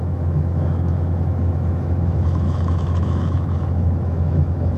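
Train running noise heard inside a passenger carriage: a steady low rumble.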